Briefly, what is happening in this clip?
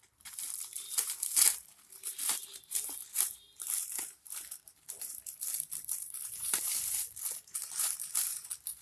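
Plastic courier mailer bag being torn open and crinkled by hand.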